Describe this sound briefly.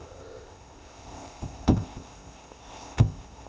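Irregular knocks, clatter and rustling as a bass is landed in a landing net and handled in a fishing boat, the net and gear bumping the boat.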